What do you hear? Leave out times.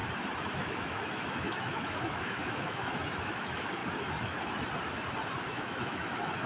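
Water pouring through two opened dam spillway gates and churning in the river below: a loud, steady roar.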